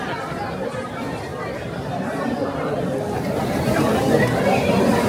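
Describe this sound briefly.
Chatter of many passers-by's voices in a busy pedestrian street, no single voice standing out.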